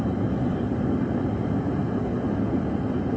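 Gas burners of a small kaowool-lined metal-melting foundry running steadily with a low, even rushing noise, lid on, during the furnace's first preheat firing.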